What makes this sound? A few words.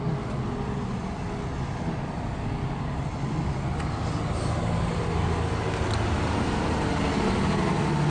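semi truck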